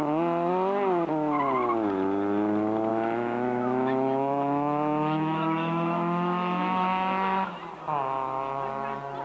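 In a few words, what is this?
rally car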